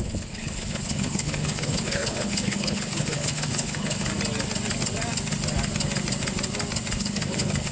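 Small model steam engine on a steam dragline running with a rapid, even beat of exhaust chuffs and valve clicks.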